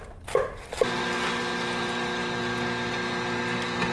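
A knife chopping romaine lettuce on a wooden cutting board, three chops in the first second, then an electric juicer's motor running steadily as it presses vegetables into juice.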